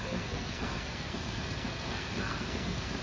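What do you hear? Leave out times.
Ambulance engine running as it rolls slowly past, a steady low drone, with voices of people in the background.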